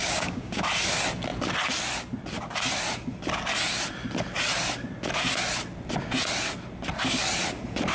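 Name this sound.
sandpaper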